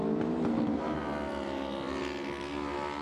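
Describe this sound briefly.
Autocross race car engines revving hard and falling back between gear changes, rising and dropping in pitch again and again, with more than one engine heard at once at times.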